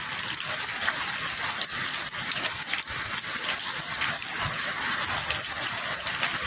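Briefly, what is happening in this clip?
Heavy rain falling steadily, a dense hiss of drops, over the rushing water of a rain-swollen canal.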